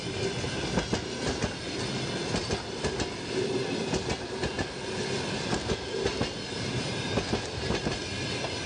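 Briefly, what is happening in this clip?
Passenger train coaches rolling past at speed, their wheels clattering and rumbling over the rails.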